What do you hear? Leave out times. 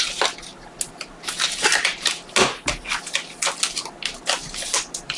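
Foil wrapper of a 2021 Panini Mosaic football hobby pack crinkling and tearing as it is opened by hand, with the cards inside being handled. Irregular crackling.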